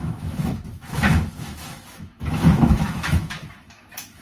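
Rummaging in a cardboard box: the box's flaps and the packed items inside rustling and knocking in a few irregular bursts, the loudest about a second in and again midway, quieter toward the end.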